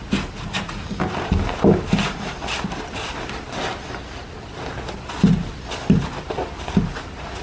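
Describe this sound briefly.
Plastic fan unit being pushed and twisted into the mounting ring of a fan-cooled jacket.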